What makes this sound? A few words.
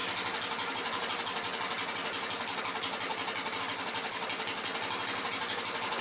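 small engine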